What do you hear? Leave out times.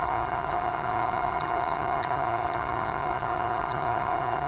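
Quadcopter drone's electric motors and propellers.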